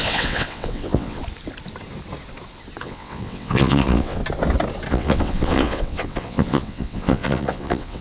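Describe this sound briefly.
A hooked largemouth bass thrashing and splashing at the side of a small plastic boat as it is grabbed and lifted out by hand, with irregular splashes and knocks against the hull in two spells.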